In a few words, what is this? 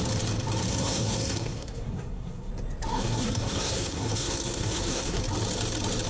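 sewing machine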